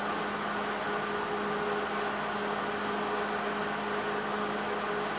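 Steady, unchanging hum with an even hiss: background room tone of a workshop.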